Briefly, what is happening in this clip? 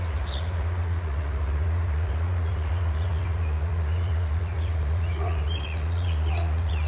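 Backyard ambience: a steady low rumble with scattered short bird chirps.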